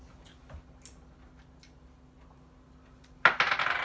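Dice thrown onto a table about three and a half seconds in, hitting sharply and clattering for about a second and a half.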